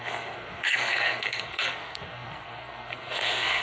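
Toy die-cast cars being handled and moved on a blanket: faint scraping and rustling with a few sharp clicks, in two patches about a second in and near the end, over a low steady hum.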